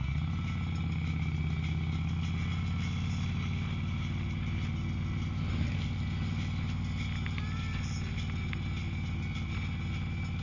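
Motorcycle engine running at a steady cruising speed, an even low drone that holds without revving, heard from on the moving bike.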